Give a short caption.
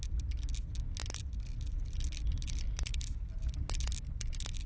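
Steady low rumble of a car driving, heard from inside the cabin.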